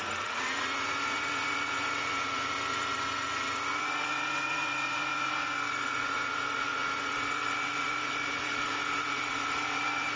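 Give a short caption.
A 2003 Dodge Caravan's 3.3 L V6 idling with the radiator cap off, to circulate coolant and push air out of a newly fitted radiator.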